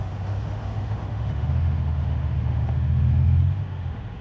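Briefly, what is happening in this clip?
Sports cars' engines running with a low note as they drive slowly over gravel, with tyres crunching on the stones.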